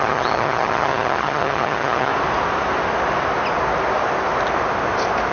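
Steady outdoor background noise with a few faint, short bird chirps scattered through it.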